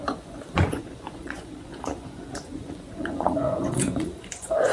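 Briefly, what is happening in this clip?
Close-up mouth sounds of a person eating by hand.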